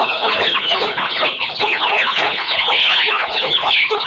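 A flock of chickens clucking, mixed with the constant high peeping of chicks, as the birds feed together.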